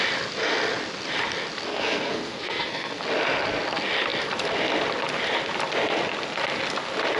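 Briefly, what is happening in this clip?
Gravel bike climbing a steep hill.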